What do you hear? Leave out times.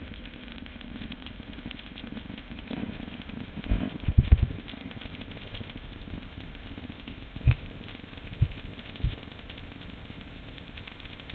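Dirt bike engine running as the bike rides along a rough, rocky dirt trail, heard from a camera mounted on the bike, with several sharp knocks from jolts over the bumps.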